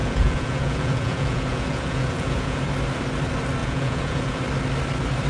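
Steady low hum of kitchen machinery, several low tones held over an even background noise.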